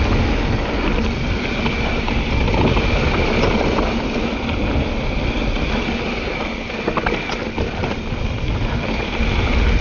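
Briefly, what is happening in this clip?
Mountain bike descending a dirt trail: wind buffeting the camera microphone and knobby tyres rumbling over the ground, with scattered rattles and clicks from the bike over bumps.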